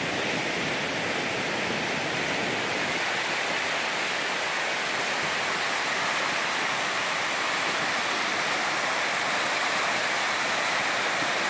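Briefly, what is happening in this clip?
Steady rush of a muddy stream in spate, swollen by rain, its fast churning water running loud and even.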